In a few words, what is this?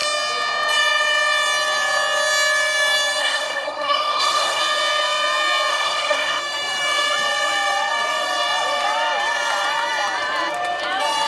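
air horn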